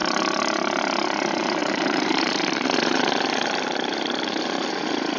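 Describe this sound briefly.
Several racing riding lawn mowers with flathead engines running laps at racing speed. The engine note swells and fades as the machines pass and round the turns.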